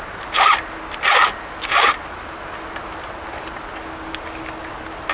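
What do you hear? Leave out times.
Hand file rasping across a chainsaw chain's cutting teeth as it is sharpened.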